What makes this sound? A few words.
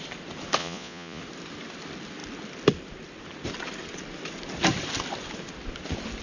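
axe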